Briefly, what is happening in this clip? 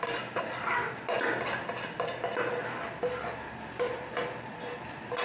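A metal spoon scraping thick cornstarch cream out of an aluminium saucepan into a glass baking dish: irregular scrapes and clinks of metal on metal.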